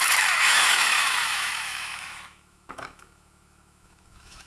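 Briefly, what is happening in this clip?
Handheld power driver unscrewing a 10 mm tie rod from a battery module end plate.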